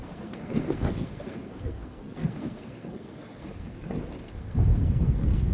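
Wind rumbling on the microphone out on open water, faint at first and much louder from about four and a half seconds in.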